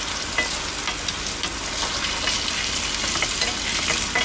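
Hot oil sizzling as marinated beef slices deep-fry in a stainless steel wok, with scattered sharp clicks of a metal ladle and perforated skimmer against the wok as the finished beef is scooped out of the oil.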